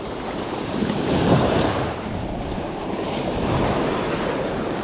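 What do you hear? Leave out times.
Ocean surf breaking and washing up a beach, with wind buffeting the microphone.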